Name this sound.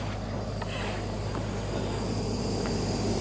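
hiss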